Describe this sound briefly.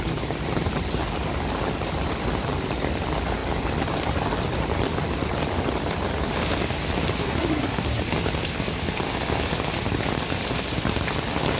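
Heavy summer downpour falling on a water-covered paved street: a steady, even rush of rain.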